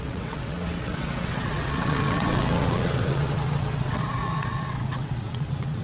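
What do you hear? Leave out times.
Outdoor ambience: a steady low hum.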